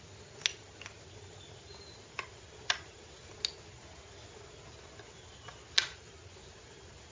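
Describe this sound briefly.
Wooden jigsaw puzzle pieces knocking and clicking against a hard floor and each other as they are picked up and fitted together: about six sharp taps spread irregularly, over a low steady hum.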